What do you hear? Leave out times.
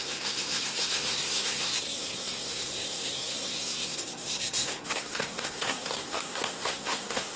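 Fine 2000-grit sandpaper rubbing back and forth over a bakelite panel, sanding the epoxy filler in its holes down flush.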